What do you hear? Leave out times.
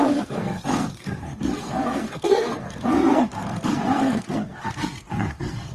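Tigers fighting.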